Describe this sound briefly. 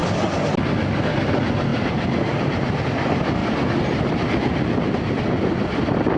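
Steady running noise of a narrow-gauge steam train's coaches on the rails, heard from an open coach.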